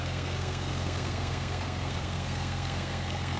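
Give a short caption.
Light aircraft's piston engine idling steadily, heard from inside its cabin as a loud, even low hum.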